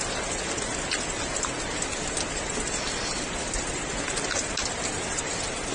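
Close-up eating sounds: a man biting and sucking meat off a fried drumstick bone, with scattered wet mouth clicks and smacks, the sharpest just before five seconds in, over a faint steady hiss.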